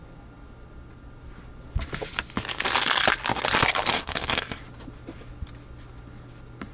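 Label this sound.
pack wrapper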